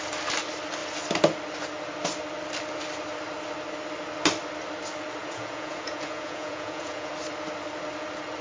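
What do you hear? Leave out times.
A steady machine-like hum holding two steady tones, with scattered sharp clicks and knocks of work handling.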